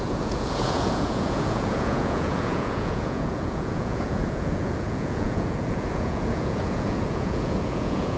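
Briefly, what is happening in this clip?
Surf breaking steadily on a sandy beach, with wind rumbling on the microphone.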